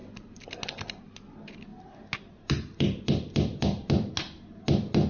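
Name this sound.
digging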